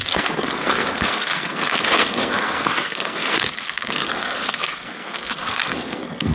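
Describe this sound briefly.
Dry snow crunching and winter clothing rustling as someone moves about in deep snow, with scattered sharp knocks and scrapes.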